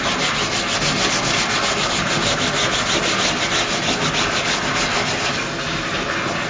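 Hard scouring side of a sponge scrubbed rapidly back and forth over a dress-shirt collar to work out collar grime: rhythmic rubbing, several strokes a second, that stops about five and a half seconds in.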